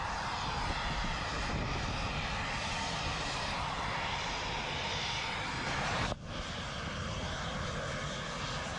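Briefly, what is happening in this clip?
Military jet aircraft engine noise, a steady wash of jet roar.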